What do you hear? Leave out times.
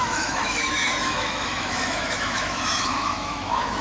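A crowd of young pigs, about two months old, squealing over and over as they jostle for feed at a crowded feeder, with a few louder, sharper squeals now and then.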